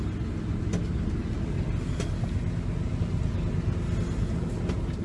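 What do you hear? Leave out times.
A vehicle driving, heard from inside the cab: a steady low engine and road hum, with many small rattles and knocks as it goes over a rough farm track.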